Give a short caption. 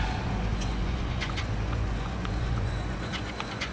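Cardboard RC road roller driving over loose gravel: a low steady rumble from its motor and rolling drum and wheels, with scattered small crunching clicks of the stones.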